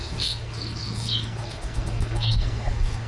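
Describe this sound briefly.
Small birds chirping: many short, high chirps repeating throughout, with a few brief louder clicks and a faint low steady hum underneath.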